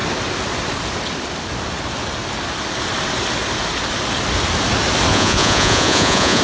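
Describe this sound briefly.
Ocean surf washing against shore rocks.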